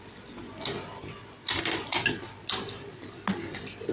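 Close-up mouth sounds of a person eating crispy masala dosa: chewing with a run of short, crisp crunches and smacks, one about every half second.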